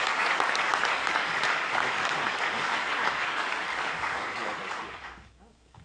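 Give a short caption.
Audience applauding.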